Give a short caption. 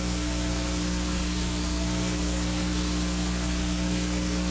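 Steady hiss with a low electrical hum under it, unchanging throughout: the background noise of an analogue recording, with no other sound.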